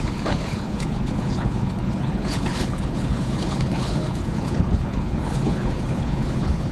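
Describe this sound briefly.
Airbus A320 cabin noise while taxiing in on idle engine thrust: a steady low rumble, with scattered light clicks and rattles.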